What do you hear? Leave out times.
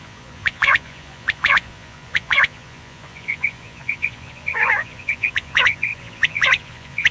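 Common quail calling.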